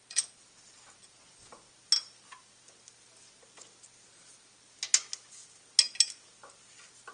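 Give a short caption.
Hex key clicking and clinking against the steel bed stop of a Colchester Triumph 2000 lathe as its clamp screw is loosened: scattered short metal clicks.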